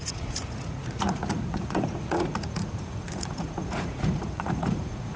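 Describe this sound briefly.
Metal saw chain clinking and rattling as it is handled and worked into the groove around a chainsaw guide bar: a scattered run of small sharp metallic clicks.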